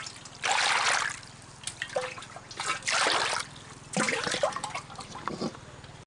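Water and raw shelled peanuts sloshing in a wok as it is swirled to wash them, in several separate swishes about a second apart.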